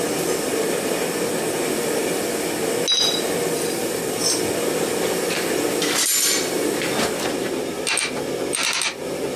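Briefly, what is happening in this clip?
Hand hammer striking red-hot axe steel on an anvil and in a vise: scattered single blows.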